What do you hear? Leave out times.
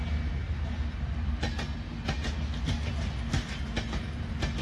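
Indian Railways passenger coaches rolling slowly past, their wheels clicking and clacking irregularly over the rail joints.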